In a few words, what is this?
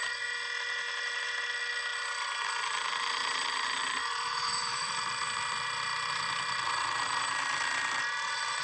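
drone motor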